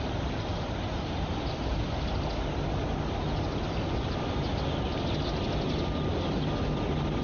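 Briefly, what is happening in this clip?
Distant ATR 72-600 twin-turboprop airliner on approach, its engines and propellers a steady low drone that grows slowly louder as it comes in.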